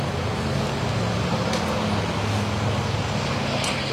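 Steady low engine rumble of passing motor traffic, over general street noise.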